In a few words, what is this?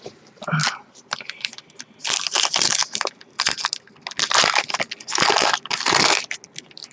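foil wrapper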